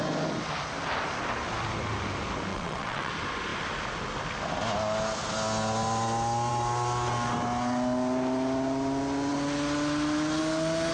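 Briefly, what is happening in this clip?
Cagiva Mito EV 125's two-stroke single-cylinder engine under load, accelerating up through the gears: its pitch climbs in repeated rising runs, each dropping back at a gear change.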